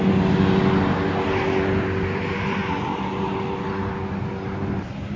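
A car's engine running as the car passes slowly, its steady note fading away, thinning out about five seconds in.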